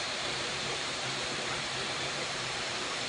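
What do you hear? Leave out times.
Steady rush of flowing water from a forest stream or waterfall.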